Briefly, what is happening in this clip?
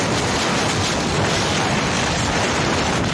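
Steady wind rush on the microphone of a camera on a moving motorcycle, with the bike's riding noise underneath.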